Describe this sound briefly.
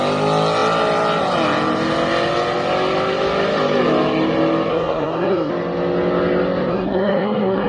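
Ford F-150 pickup's bolt-on 5.0 V8 running steadily at the drag-strip starting line.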